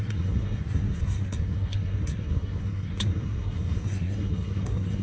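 Steady low rumble inside a car cabin, with faint scattered clicks and taps from eating and handling food; one sharper click comes about halfway through.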